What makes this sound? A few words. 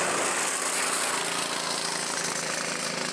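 go-kart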